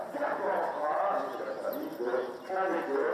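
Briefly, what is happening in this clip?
A horse whinnying, heard amid people talking.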